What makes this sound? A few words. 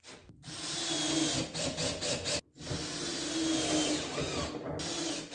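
cordless drill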